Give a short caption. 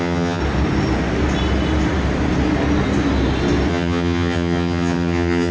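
Steady city traffic noise: a constant rumble of many vehicles on a busy road, with faint engine tones rising and falling in the mix.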